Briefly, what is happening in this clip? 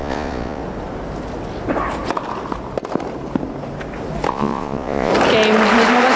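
A few sharp racket strikes on a tennis ball during a point.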